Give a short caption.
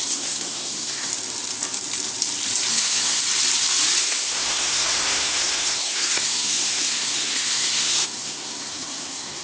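Onion, garlic, ginger and chili sizzling in hot oil in a non-stick wok, stirred with a wooden spatula that gives scattered taps and scrapes.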